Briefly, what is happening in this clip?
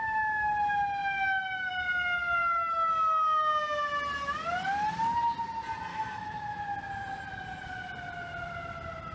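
Fire engine siren wailing as an FDNY engine passes. Each wail rises quickly.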